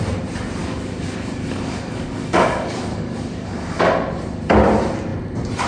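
Four separate knocks or bangs, the first about two and a half seconds in and the rest coming roughly a second apart, over a low steady hum.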